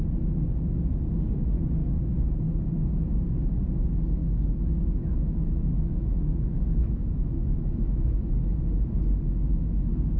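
Airbus A319 cabin noise while taxiing: the jet engines at taxi idle and the rolling of the airliner make a steady low rumble, heard from a seat over the wing.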